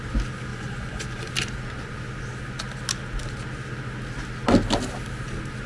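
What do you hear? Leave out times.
Plastic parts of an electric kettle's handle and switch button being handled and fitted: a few light clicks and knocks.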